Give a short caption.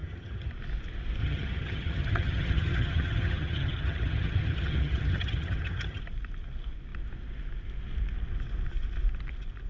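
Mountain bike rolling fast down a dirt trail strewn with dead leaves and snow, heard from a helmet camera: a steady rumble of wind on the microphone and tyres on the rough ground.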